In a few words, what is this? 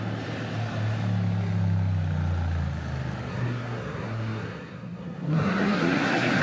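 SUV engine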